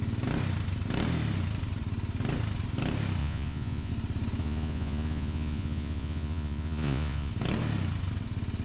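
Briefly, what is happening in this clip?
Suzuki LTZ400 / Kawasaki KFX400 quad's 398 cc single-cylinder four-stroke engine running through a new Yoshimura slip-on exhaust with its spark arrestor still fitted. It idles steadily.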